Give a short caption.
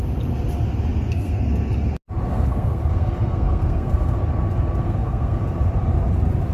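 Steady low rumble of road and engine noise inside a moving car's cabin.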